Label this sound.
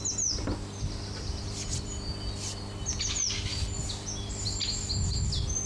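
file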